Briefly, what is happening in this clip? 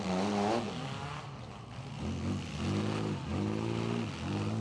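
Several compact demolition-derby cars' engines revving hard, pitch climbing and dropping again and again as the cars accelerate and back up, with occasional knocks of cars colliding.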